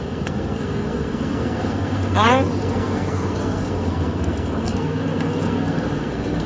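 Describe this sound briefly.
City street traffic noise.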